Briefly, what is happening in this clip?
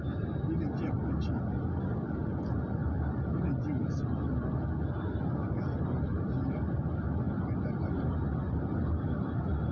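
Steady rumble of road and engine noise inside a moving vehicle's cabin, even in level throughout.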